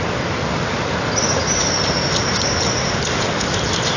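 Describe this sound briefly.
Andean batán grinding stone: the heavy rounded upper stone is rocked back and forth on the flat stone slab, a steady, rough stone-on-stone grinding.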